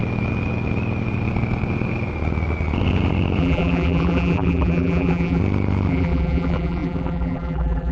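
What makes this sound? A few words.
motorcycle engine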